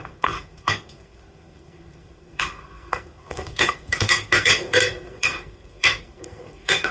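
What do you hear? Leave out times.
Metal spoon clinking and scraping against a glass baking dish while a thick chocolate cream is spread smooth.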